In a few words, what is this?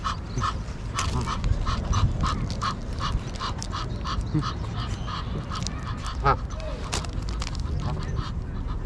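duck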